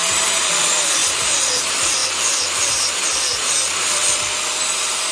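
Corded angle grinder running at speed as its cut-off disc grinds through the end of a steel Eibach coil spring, taking off half a coil. The motor whine dips and recovers in pitch under the load, over a steady grinding hiss.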